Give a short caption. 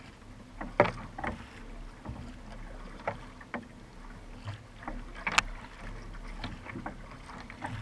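Kayak being paddled.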